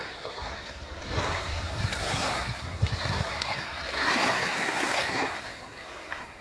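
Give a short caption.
Small sea waves lapping and washing against a rocky, sandy shore.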